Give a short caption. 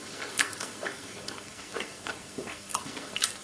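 Close-miked chewing and wet mouth sounds with scattered small clicks, as a person eats a soft bite of chocolate-coated ice cream sandwich.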